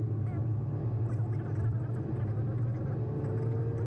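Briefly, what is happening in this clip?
A vehicle driving steadily on a paved road, heard from inside the cabin: a steady low engine and road rumble, with faint tones that slowly rise and fall in pitch.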